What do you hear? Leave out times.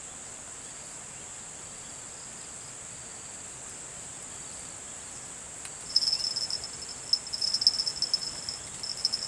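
Insects trilling in a high-pitched, pulsing chorus.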